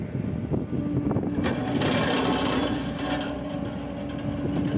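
Ammann single-drum roller compactor's diesel engine running as the machine drives over compacted soil, growing louder about a second in as it comes closer, with a steady hum.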